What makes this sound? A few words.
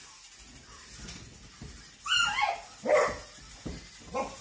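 dog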